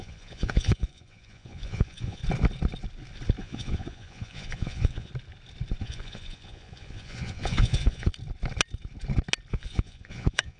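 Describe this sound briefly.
Mountain bike descending a dirt trail at speed: wind buffeting the microphone and tyres rumbling over the dirt.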